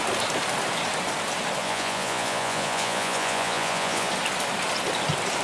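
Rain falling on a parked car, heard from inside the cabin as a steady, even patter on the glass and body.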